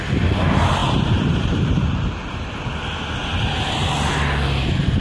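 Wind buffeting the microphone, a heavy rumbling noise that swells twice, about a second in and again around four seconds.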